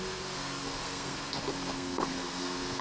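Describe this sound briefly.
Small clicks and taps of hands and a screwdriver working a plastic camper door lock.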